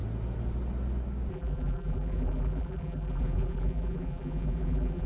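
A truck's engine and tyre noise droning steadily while it cruises at about 25 mph.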